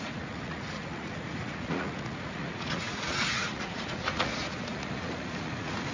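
A northern tamandua hissing defensively in short breathy bursts, the clearest about halfway through, with a few light knocks around it.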